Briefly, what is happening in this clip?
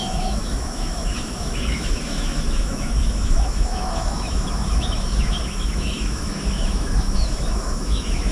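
Outdoor ambience of wild birds chirping with many short calls, over a steady high insect drone and a constant low rumble.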